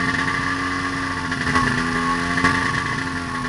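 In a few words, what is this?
aircraft engine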